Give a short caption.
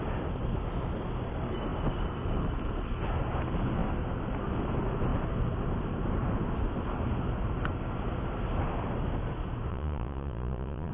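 Steady low rumble of riding noise on a handlebar-mounted camera: wind buffeting the microphone over a motor scooter's engine and road noise.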